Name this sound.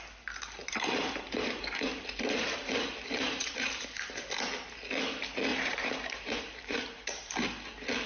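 ice chewing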